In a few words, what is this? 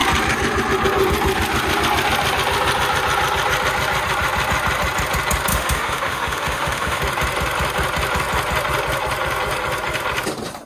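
diesel engine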